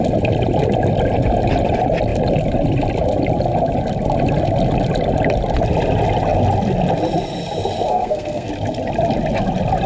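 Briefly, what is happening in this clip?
Muffled underwater rushing and bubbling picked up by a camera in an underwater housing, with a scuba diver's regulator breathing.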